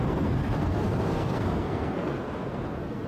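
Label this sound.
ocean waves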